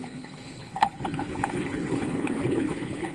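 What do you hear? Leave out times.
Scuba diver breathing through a regulator underwater.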